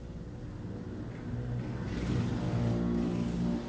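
A motor vehicle's engine, growing louder to a peak in the second half, then dropping away sharply near the end.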